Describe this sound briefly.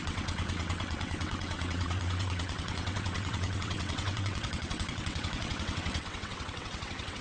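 Miniature DIY model tractor's small engine unit switched on.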